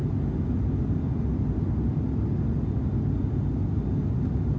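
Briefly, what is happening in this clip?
Steady cabin noise of a twin-turboprop airliner in flight: a constant low drone from the propellers and engines.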